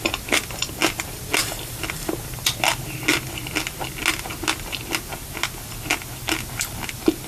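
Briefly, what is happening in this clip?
Close-miked biting into the ruby chocolate shell of an ice cream bar: the shell cracks and crunches, with chewing in between.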